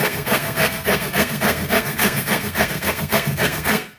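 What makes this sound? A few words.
rasp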